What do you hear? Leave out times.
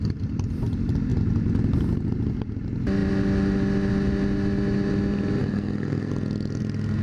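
BMW S1000RR's inline-four engine running at steady cruising revs, over wind rush on the helmet camera.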